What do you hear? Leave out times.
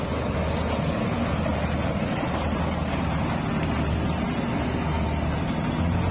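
Engine running steadily and loud.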